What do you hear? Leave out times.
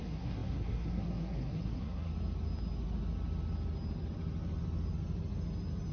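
Helicopter in flight heard from inside the cockpit: a steady, loud engine and rotor drone.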